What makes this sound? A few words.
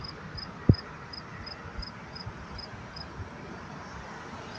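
cricket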